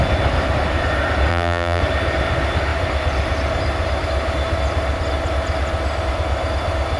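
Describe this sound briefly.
The rear cars of a freight train rolling past and away on steel rails: a steady rumble of wheels on track with a thin, steady wheel squeal, slowly fading.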